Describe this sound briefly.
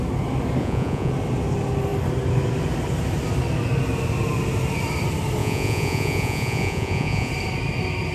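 Interior running sound of a Tokyo Metro 7000 series train with a Hitachi IGBT-VVVF traction inverter: a steady rumble of wheels on rail.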